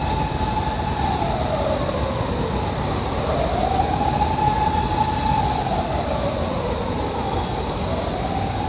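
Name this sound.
siren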